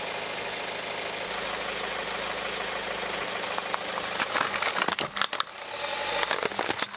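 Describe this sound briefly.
A car's tyre rolling onto plastic toy trucks and crushing them, with several dense bursts of cracking and snapping plastic. Between the bursts the car's engine hums steadily at idle, and the sound changes abruptly several times.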